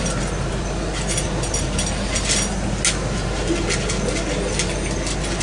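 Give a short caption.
Cat eating dry kibble from a stainless-steel bowl: irregular crunching and clicking as it chews, in scattered clusters.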